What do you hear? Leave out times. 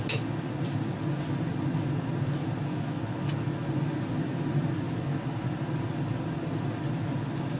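Rice frying in a nonstick pan on a gas stove.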